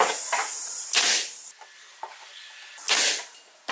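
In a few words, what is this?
wood blocks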